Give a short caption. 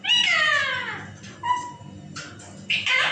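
Lutino (yellow) Indian ringneck parakeet calling in a series of short pitched calls.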